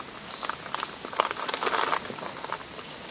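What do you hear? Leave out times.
Plastic bags rustling and crinkling in irregular bursts as a mother dog and her puppy shift about on them, with a few sharp clicks.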